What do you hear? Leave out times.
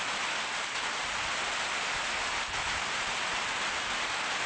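Heavy downpour: a steady, even hiss of rain falling on a paved road and trees, with a few brief sharper ticks.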